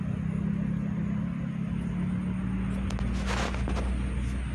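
A steady, low motor drone. About three seconds in come a couple of sharp clicks and a brief rustling burst.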